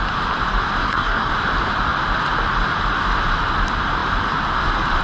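Steady rush of river current, with wind buffeting the microphone as an uneven low rumble.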